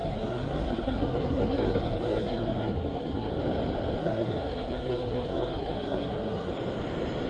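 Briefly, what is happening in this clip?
Ocean surf washing and foaming over a rock ledge in a steady rush, with wind buffeting the microphone.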